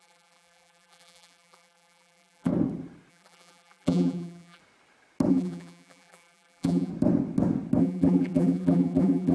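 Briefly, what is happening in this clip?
Juggling balls bouncing on a stage floor, each hit a sharp thud with a short low ring.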